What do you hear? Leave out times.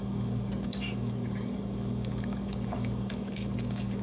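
White-faced capuchin monkey biting and chewing the hard chocolate coating and wafer of an ice cream cone: scattered small crunches and clicks.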